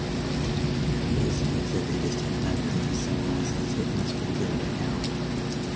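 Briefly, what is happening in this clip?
Steady rain falling, with scattered drops ticking close by and a low rumble underneath.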